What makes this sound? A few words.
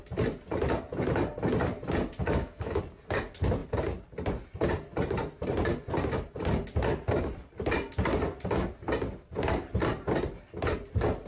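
punching bag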